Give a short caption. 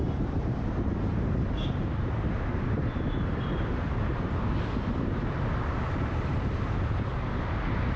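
Steady road noise of a car driving in moderate city traffic: a low, even rumble of engine and tyres with wind noise on the microphone. A few short, thin high tones come and go over it.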